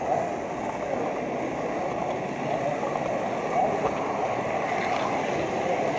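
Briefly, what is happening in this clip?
Steady rolling rumble of a model railway wagon's wheels on the track, picked up by a camera riding on the wagon, with indistinct chatter of people in the hall behind it.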